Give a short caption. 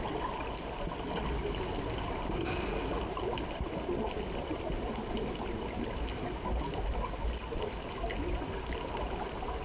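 Underwater sound heard through a camera housing.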